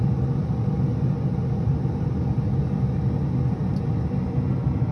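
Cabela's Pro Series pellet grill running, a steady low hum.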